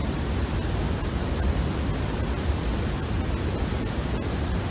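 Floodwater rushing through the opened spillway gates of the Kadem dam: a steady, even rushing noise.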